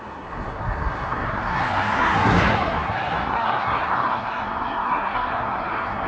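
A 2022 Audi e-tron GT electric car driving past at speed. Its tyre and road noise swells to a peak about two seconds in, then fades as the car pulls away.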